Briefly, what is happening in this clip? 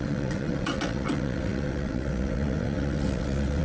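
Steady low electrical hum.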